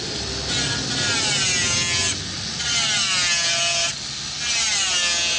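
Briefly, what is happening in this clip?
Electric angle grinder cutting rusted sheet steel along a car's wheel arch in about a dozen short passes, its motor whine sagging in pitch as the disc bites and recovering between passes.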